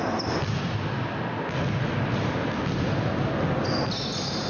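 Basketballs bouncing on a gym floor: several short thuds at irregular intervals over a steady background of hall noise.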